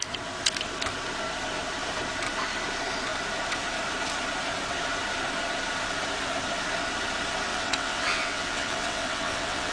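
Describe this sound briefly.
Motor vehicle engine idling steadily.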